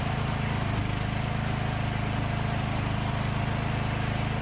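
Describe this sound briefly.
Craftsman lawn tractor's engine running steadily at a constant speed, with a few brief dips in speed in the latter part.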